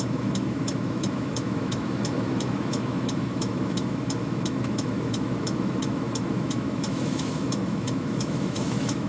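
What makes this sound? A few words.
car flasher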